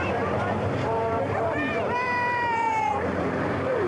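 Racing trucks' engines running on the circuit as a steady rumble under crowd noise, with a voice calling out in two long, drawn-out tones, one about a second in and a slowly falling one from about two to three seconds in.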